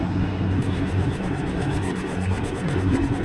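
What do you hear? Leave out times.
Colour pencil scratching on paper as a drawing is shaded in, over a steady low hum.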